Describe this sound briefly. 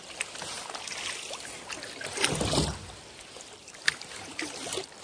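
Kayak paddle strokes in calm lake water, the blades dipping and splashing again and again.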